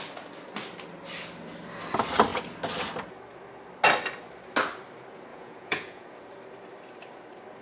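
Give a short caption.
Kitchen handling noises: a cardboard egg carton rustled and knocked about and put away, with scattered clacks and knocks.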